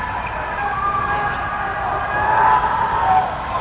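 Spectator crowd noise in an indoor sports arena: a steady background of voices with a few faint, drawn-out tones wavering up and down through it.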